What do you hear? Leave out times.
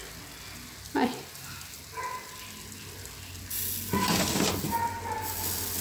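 Toaster oven being handled.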